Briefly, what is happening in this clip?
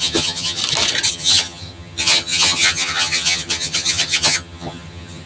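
Small paintbrush scratching and dabbing yellow paint into gaps on a textured craft surface: quick scratchy strokes in two bouts.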